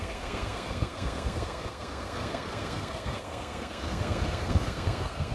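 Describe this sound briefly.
Wind buffeting the microphone in irregular gusts over a steady hiss of waves breaking on a rocky shore.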